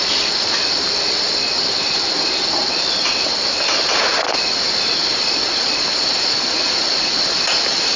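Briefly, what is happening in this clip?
Steady high-pitched chorus of insects chirring without a break. A few light clicks sound over it.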